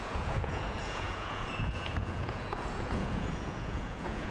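Footsteps of a person stepping quickly through an agility ladder on a wooden gym floor: a run of irregular soft thuds of shoes landing on the boards, over steady room noise.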